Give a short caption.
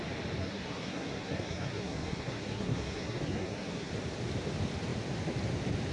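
Sea surf breaking and washing up a beach, a steady rushing noise, with wind buffeting the microphone.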